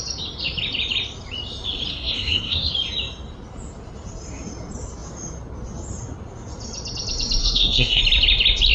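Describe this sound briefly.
Songbird singing.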